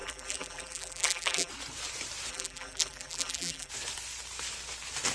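Plastic bubble wrap crinkling and rustling as hands pull it apart, with scattered sharp crackles.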